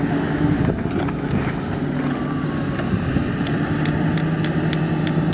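Komatsu hydraulic excavator's diesel engine running with a steady low hum, with a scatter of sharp clicks in the second half.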